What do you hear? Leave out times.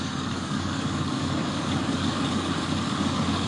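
Yanmar YH850 rice combine harvester running in the field as it cuts and threshes, a steady diesel engine drone mixed with machinery noise.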